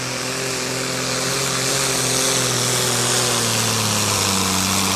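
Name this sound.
tractor engine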